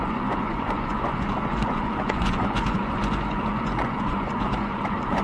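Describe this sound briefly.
Movement noise from a camera carried along a tow path during a race: a steady rumble with many irregular clicks and rattles.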